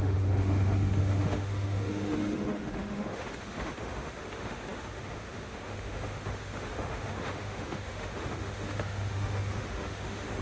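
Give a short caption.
Chevrolet S10 pickup's four-cylinder engine running under load.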